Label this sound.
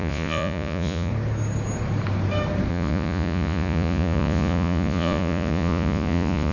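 bus engine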